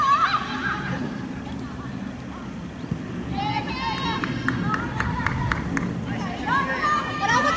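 Players shouting short calls to one another on the pitch during open play of a women's soccer match, over steady outdoor noise. There is a burst of shouts just after the start, another in the middle and more near the end.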